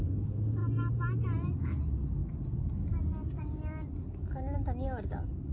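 Steady low rumble of a car heard from inside the cabin, with a high voice talking briefly now and then over it.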